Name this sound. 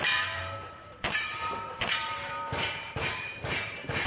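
gunshots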